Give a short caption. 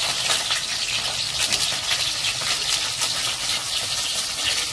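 Potato chunks sizzling and crackling as they fry in hot oil in an aluminium kadhai, turned with a steel spatula that gives a few sharp taps against the pan.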